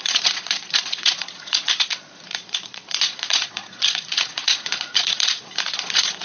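QiYi stickerless Pyraminx being turned quickly by hand to test its corner cutting: a fast, irregular run of light plastic clacks and rattles as the layers turn, with a brief pause about two and a half seconds in.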